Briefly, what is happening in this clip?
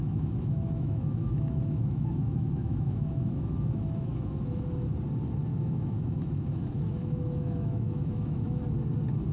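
Steady low roar in the passenger cabin of a Boeing 777-300ER on approach: engine and airflow noise from its GE90-115B engines. Faint short whining tones come and go through it.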